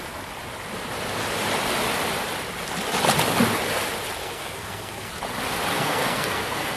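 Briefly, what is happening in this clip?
Sea surf.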